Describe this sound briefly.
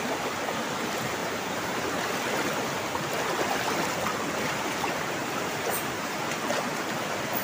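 Small rocky river rushing over stones and through white-water rapids: a steady, even rush of water.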